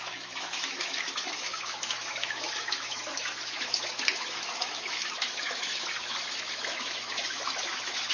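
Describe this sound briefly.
Water sloshing and splashing as hands work in a bucket to catch a koi and move it into a tote of water, over a steady trickling hiss and a faint low hum.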